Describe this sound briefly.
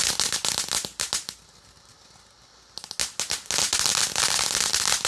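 Crackling ground fountain firework.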